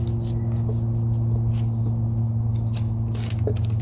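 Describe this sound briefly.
Five-week-old Belgian Malinois puppies moving about on dry grass and a plastic slatted platform and chewing: scattered light clicks, crunches and rustles of paws, claws and mouths. A steady low hum runs underneath.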